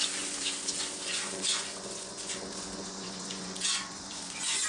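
Oil sizzling on a hot Blackstone flat-top griddle while a metal spatula spreads it across the steel, with short scraping strokes over a steady hiss and a faint steady hum underneath.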